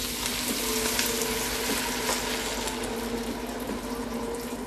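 Shredded chicken sizzling in butter in an enamelled cast-iron Dutch oven as chicken broth is poured in, a steady sizzle with small crackles. The hiss thins toward the end as the broth cools the pan.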